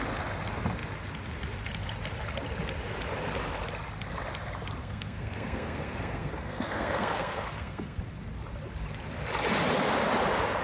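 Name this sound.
sea waves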